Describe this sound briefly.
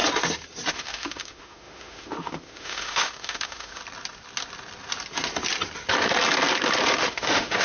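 Double-sided adhesive tape being handled: pulled off the roll, torn and its backing peeled, with irregular crinkling and crackles.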